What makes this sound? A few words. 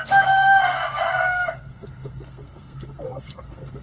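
rooster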